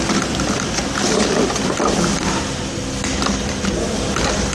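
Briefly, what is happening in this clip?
Small plastic bottles clicking and knocking against each other as a hand rummages through a crate of them, several sharp knocks, over a steady machine hum.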